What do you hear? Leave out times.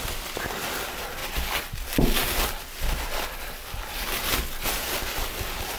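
Plastic wrap crinkling and rustling as a raw pork shoulder is unwrapped by gloved hands.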